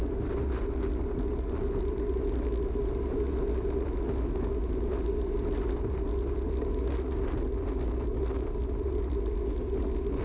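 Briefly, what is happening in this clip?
Steady wind rush on a bicycle-mounted camera's microphone during a group road ride at speed, with the rolling noise of road-bike tyres on asphalt, loud and unbroken.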